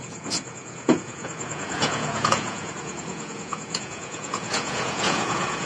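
Scattered metallic clicks and clinks of hand tools being handled on a workbench, as pliers are worked over a small steel part; one sharper knock comes about a second in.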